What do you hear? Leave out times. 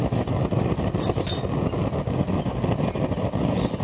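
Gas-fired metal-melting furnace burner running with a steady low rushing noise while molten scrap aluminium is stirred in its crucible.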